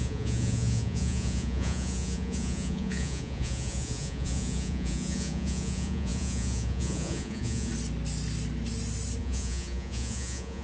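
Aerosol spray-paint can hissing in a run of short passes, about one or two a second with brief breaks between them, over a steady low hum.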